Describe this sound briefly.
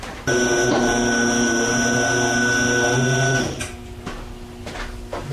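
Motorcycle lift table being lowered.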